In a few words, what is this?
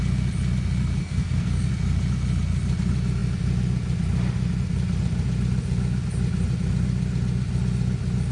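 car engine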